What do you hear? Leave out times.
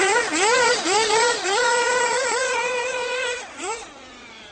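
Kyosho MP9 TKI4 nitro buggy engine revving hard in repeated full-throttle runs, its pitch climbing and dropping as the buggy accelerates and brakes.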